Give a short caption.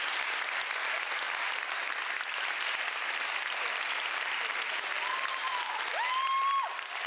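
An audience applauding steadily throughout.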